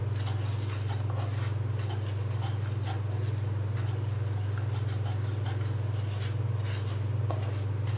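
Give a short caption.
Wooden spatula stirring and scraping dry semolina around a nonstick kadai as it is dry-roasted: a run of soft grainy scrapes and light taps, over a steady low hum.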